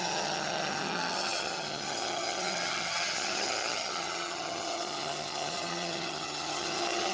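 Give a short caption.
DA-100 twin-cylinder two-stroke gas engine on a giant-scale MX-2 aerobatic model plane, running while it hovers nose-up. The throttle is worked continually, so the engine note rises and falls again and again.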